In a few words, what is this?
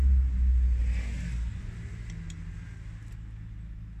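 passing car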